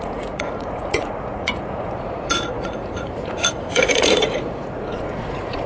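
Forks and spoons clinking against ceramic plates and bowls during a meal: scattered light clicks, with a louder burst of clatter about four seconds in.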